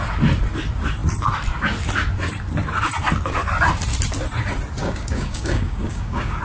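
Sprocker spaniel panting hard in short, irregular breaths, with a couple of sharper sounds about one and a half and four seconds in.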